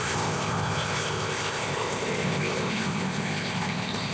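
Monster truck engine running at low throttle while the truck rolls slowly, its note stepping up a little about halfway through.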